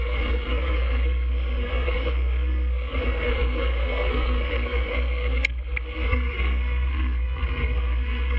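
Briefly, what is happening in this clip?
2007 Harley-Davidson Fat Boy's air-cooled Twin Cam 96 V-twin running steadily under way, heard from a camera mounted on the bike with a constant low rumble underneath. One sharp click late on.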